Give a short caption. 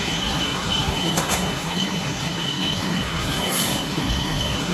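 Steady noise of industrial machinery running, with a low hum and a faint high whine throughout.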